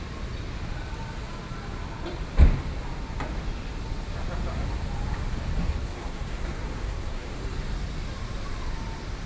Tianxiang Rd., Zhongshan Dist. - walking on the Road
walking in the Tianxiang Rd., from Minquan W. Rd., From the intersection into the small roadway Traffic Sound, Binaural recordings, Zoom H4n+ Soundman OKM II